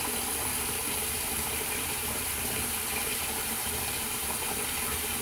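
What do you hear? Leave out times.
Bathtub tap running: a steady rush of water with a low, even hum underneath.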